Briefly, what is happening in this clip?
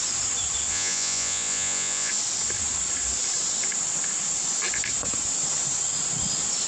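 Steady high-pitched calling of insects throughout.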